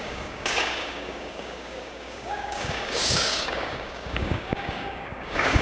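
Ice hockey play heard in an arena: thuds of players and the puck against the rink boards, one about half a second in and another near the end, with a hiss of skate blades scraping the ice in the middle and a voice or two calling out.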